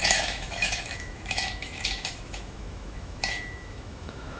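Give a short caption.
Chaos tokens clinking and rattling against a ceramic mug as a hand rummages in it to draw one for a skill test.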